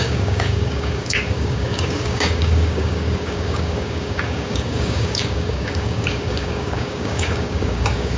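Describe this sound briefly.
Metal spoon clinking and scraping in a small glass bowl of fruit salad, with soft chewing between the clicks.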